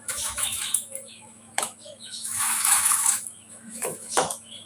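Chunks of ice being picked out of a steel bowl and set into a pan of warm ghee: a few separate clinks and knocks, with a rustle of ice in the middle.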